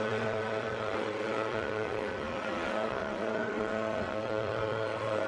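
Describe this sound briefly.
Gas backpack leaf blower running steadily, blowing air over a wet zero-turn lawn mower.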